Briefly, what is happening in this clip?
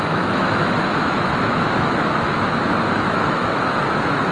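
Shallow stream running over rocks and small riffles, a steady, unbroken rush of water.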